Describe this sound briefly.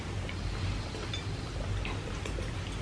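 Close-up eating sounds of noodle soup (thukpa): scattered, irregular small clicks and smacks of chewing and sipping from a spoon, over a steady low hum.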